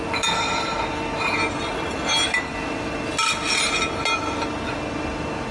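Steel sheet clanking and ringing against the steel tooling of a sheet-metal bending machine: four sharp metallic hits, roughly a second apart, over the steady hum of the running machine.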